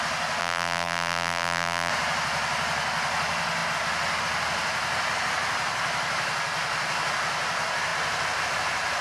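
2013 Can-Am Spyder RT's Rotax V-twin engine idling steadily: a low, even pulsing rumble under a loud, constant hiss.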